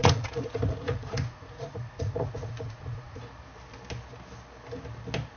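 Light, irregular clicks and knocks of small plastic toy pieces being handled: hair pieces being pressed onto an LOL Surprise doll, about half a dozen taps.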